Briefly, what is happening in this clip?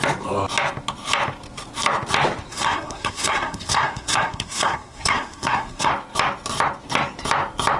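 Chef's knife slicing peeled garlic cloves thin on a wooden cutting board.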